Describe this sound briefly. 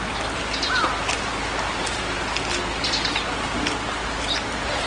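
A bird calling outdoors.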